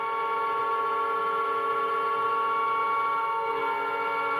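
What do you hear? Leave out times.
Hockey goal light's built-in goal horn sounding through its own speaker, triggered by its remote: a long steady horn of several tones together.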